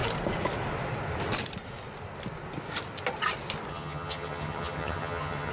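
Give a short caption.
Metal ladle scraping and knocking in a cooking pot and clinking against metal plates as food is served: scattered sharp clinks, a few with a short metallic ring, over a steady outdoor background noise.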